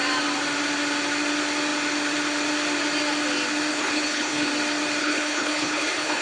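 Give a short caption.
Vitamix high-powered blender running at high speed, blending soaked almonds, dates and water into almond milk.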